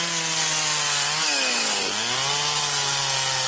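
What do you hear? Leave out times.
Echo CS-670 two-stroke chainsaw being started: a few short bursts.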